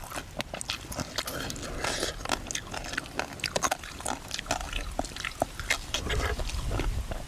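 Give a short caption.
Close-up eating of a Thai pounded cucumber salad: wet chewing and smacking, with a quick run of crisp crunches and clicks throughout.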